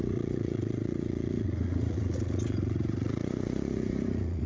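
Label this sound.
ATV engine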